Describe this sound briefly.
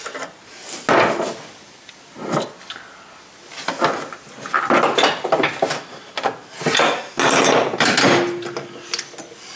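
Irregular scraping, rubbing and sharp knocks of hand tools and loose parts being handled against a UTV's plastic body panels and frame.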